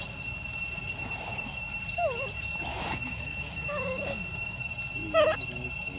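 Young macaque monkeys giving a few short squeaky calls that bend up and down in pitch, the loudest about five and a half seconds in, over a steady high-pitched insect drone.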